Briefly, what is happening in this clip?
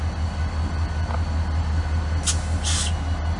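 Florida East Coast Railroad diesel locomotive engine running with a steady low, pulsing rumble.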